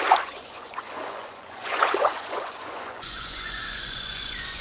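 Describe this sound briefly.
A run of loud bird calls, many in quick succession.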